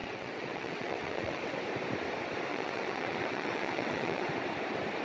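Steady rush of ocean surf on a sandy beach.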